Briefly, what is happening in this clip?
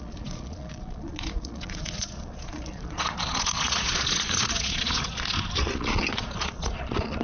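Close-up crunching and chewing of crispy fried chicken, mouth sounds at a microphone.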